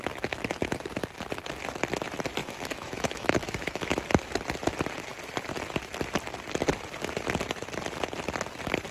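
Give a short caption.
Rain falling on a tent: a dense, irregular patter of countless drops hitting the fabric.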